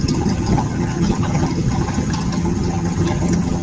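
Fermenting mead must pouring in a steady stream from a plastic bucket through a funnel into a glass carboy, a continuous splashing fill.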